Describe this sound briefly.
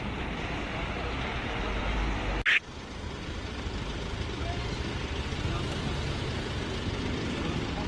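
Roadside scene noise: a vehicle engine running with indistinct voices, changing abruptly several times as the sound jumps from one take to the next.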